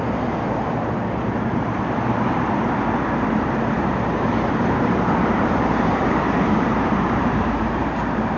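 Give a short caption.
Road traffic on a city street.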